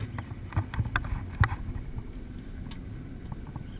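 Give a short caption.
Low rumble of wind and water around a small fishing boat afloat, with scattered clicks and knocks from gear being handled on deck.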